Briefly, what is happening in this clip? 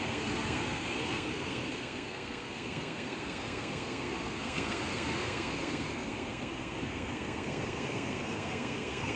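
Sea surf breaking and washing up a sandy beach: a steady, continuous rush of waves that swells and eases gently.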